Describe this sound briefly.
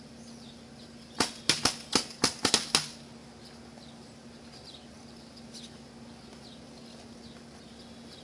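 Paintball marker firing.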